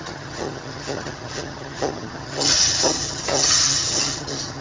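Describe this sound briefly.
Kitchen cooking sounds.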